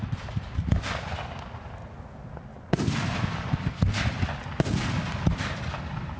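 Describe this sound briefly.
Fireworks display.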